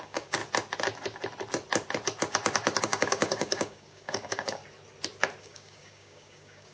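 Rapid tapping on a wooden casting pattern bedded in moulding sand, typical of rapping the pattern loose before it is drawn from the mould: about nine sharp taps a second for three and a half seconds, then two short bursts of taps near the end.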